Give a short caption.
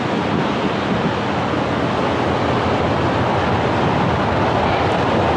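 Steady rushing noise of wind buffeting the microphone over the wash of water along a passing container ship's hull, slowly getting louder.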